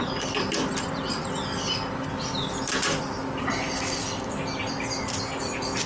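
A few light clicks and taps of a plastic-and-fibreglass BMS circuit board being set down and pressed onto the brass terminal posts of a home-built 18650 battery pack, with one louder double knock a little past halfway.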